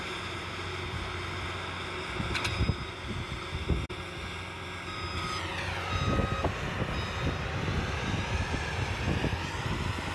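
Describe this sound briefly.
Compact cab tractor's diesel engine running at work as it pushes snow with its front loader, the engine note shifting with the load.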